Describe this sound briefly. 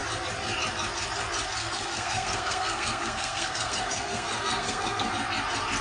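Steady background hum of a shop open onto a market street, with faint traffic.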